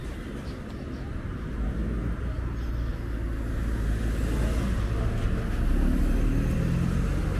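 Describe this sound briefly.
A car passing along the street.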